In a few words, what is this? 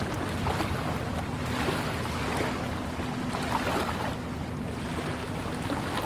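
waves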